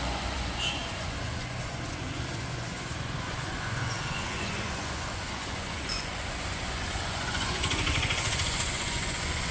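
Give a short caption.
Road traffic on a city street: motor vehicles running and passing.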